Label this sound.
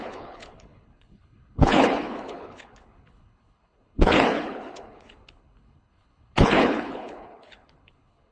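rifle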